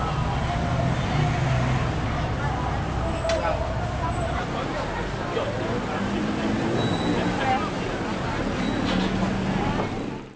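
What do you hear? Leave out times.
Busy city-street ambience.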